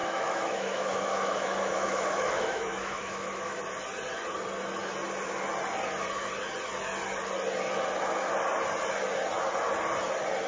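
Hair dryer running steadily, blowing air onto wet acrylic paint on a canvas to spread it in a Dutch pour. The rush of air sits over a steady low hum, swelling slightly in loudness as the dryer is moved.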